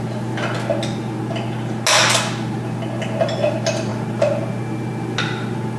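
Sparse clicks and knocks of equipment being handled at floor level, with one sharper knock a little over one and a half seconds in, over a faint steady electrical hum.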